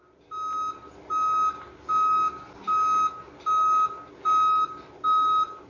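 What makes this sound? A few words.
reversing alarm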